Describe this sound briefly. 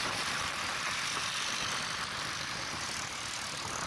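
Steady road traffic noise, with vehicle engines running.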